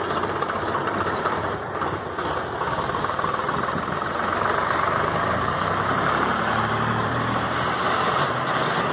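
Farm tractor engine running steadily, growing a little louder about halfway through.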